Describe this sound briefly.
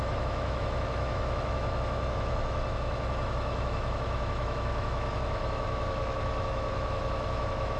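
Semi truck's diesel engine idling steadily, a low rumble with a steady higher tone over it, while it builds air pressure back up in a low secondary air tank.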